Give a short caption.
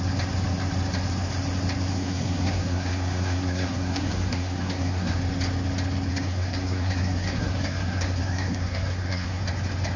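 New Holland TR86 combine running steadily at work harvesting soybeans: a constant, loud low drone of the engine and threshing machinery.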